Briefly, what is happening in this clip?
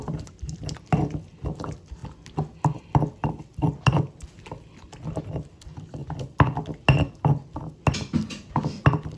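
Stone pestle (tejolote) pounding and grinding roasted tomatoes and serrano chiles in a volcanic-stone molcajete.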